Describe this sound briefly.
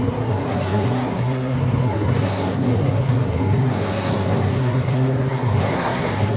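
Single-disc rotary floor scrubber running with a steady motor hum, its rotating brush scrubbing a foam-covered rug with a wet brushing noise that swells now and then.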